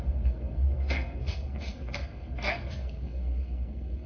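A TRESemmé heat-protectant pump spray bottle misting onto hair: about six quick sprays in a row, each a short hiss, bunched into the middle of the stretch.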